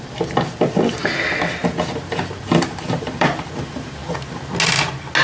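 Small clicks and taps of a screwdriver in a case screw and fingers handling the plastic housing of a PoE injector as it is unscrewed and pried open. A few sharper clicks come about three seconds in and again near the end.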